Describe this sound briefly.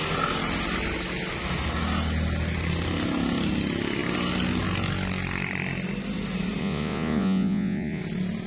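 Motorcycles and scooters riding past one after another through a bend.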